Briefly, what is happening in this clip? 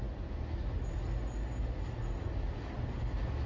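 Panasonic CS-S10NKP inverter split air conditioner's indoor unit blowing air through its louvers: a steady low rush of airflow.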